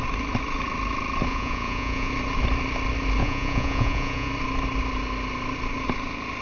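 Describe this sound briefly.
BMW G 310 GS's single-cylinder engine running steadily at low speed on a rough dirt track, with low rumble and scattered knocks from the bike over the bumps.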